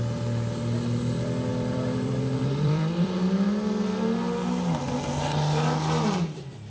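Turbodiesel pickup trucks in a dirt drag race: the engines run steadily at the line, then rev up about two and a half seconds in as they launch, with a rising turbo whistle over the engine note. The pitch drops partway through, and the sound falls away sharply near the end.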